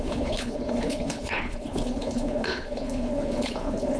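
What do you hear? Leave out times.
Close-miked eating of king crab claws: wet chewing and smacking with many scattered sharp clicks, over a steady low background hum.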